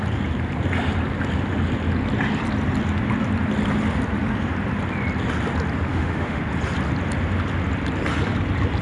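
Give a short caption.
Lake water lapping and splashing around a swimming Staffordshire bull terrier.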